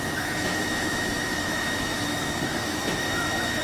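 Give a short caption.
Steady running noise of a standing diesel-hauled passenger train, with a thin high whine that holds on one note.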